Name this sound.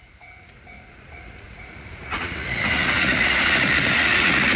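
crossing bell and train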